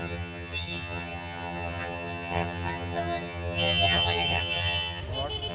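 People talking over a steady low rumble, with a brief steady high tone about three and a half seconds in.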